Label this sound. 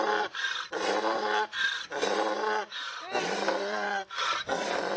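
donkey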